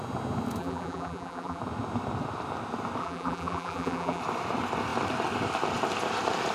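Steady outdoor racetrack sound from the field of harness horses and sulkies moving up behind the mobile starting-gate car: an even noise with a faint low hum, growing slightly louder.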